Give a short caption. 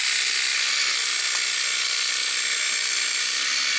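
Singer EM9305 embroidery machine stitching out a design.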